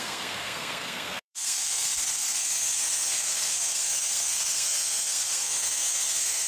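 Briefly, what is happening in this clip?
Waterfall pouring close by: a steady rush and hiss of falling water and spray, broken by a few brief dropouts.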